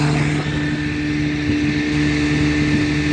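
1956 Gale Buccaneer 12 hp two-stroke outboard running steadily at speed, with the rush of water and wind beneath its steady drone.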